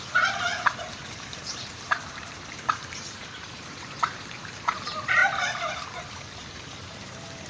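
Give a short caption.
Turkeys gobbling in short, scattered bursts, with a few sharp clicks between them.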